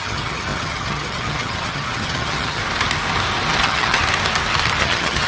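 HO-scale model trains running on the track: a steady rolling hiss, joined about halfway through by rapid clicking of wheels over rail joints that grows louder as a KiHa 40-series railcar model comes close.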